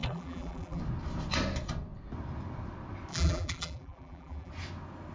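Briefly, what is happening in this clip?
Center punch snapping against aluminium rivet heads on an aircraft spar: a few sharp clicks at irregular intervals.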